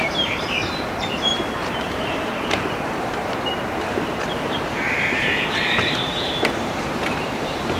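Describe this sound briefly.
Birds chirping and calling, many short notes with a couple of quick trills, over a steady outdoor background hum.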